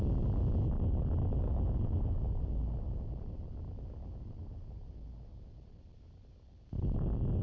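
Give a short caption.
Loud, deep rumbling noise like wind or surf, in four swells that each start suddenly and slowly fade away.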